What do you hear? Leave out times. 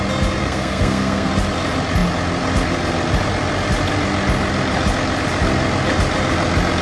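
Caterpillar C13 inline-six diesel engine idling steadily at about 900 rpm under test.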